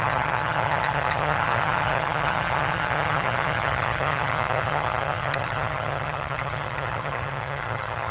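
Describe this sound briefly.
Airbus A380's four jet engines on its landing roll.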